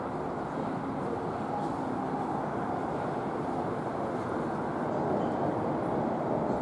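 NJ Transit train approaching from a distance: a steady rail rumble that grows louder over the last couple of seconds.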